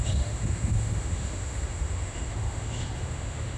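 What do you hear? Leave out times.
Outdoor ambience with a steady high-pitched insect drone, scattered short bird chirps, and a low rumble of wind on the microphone.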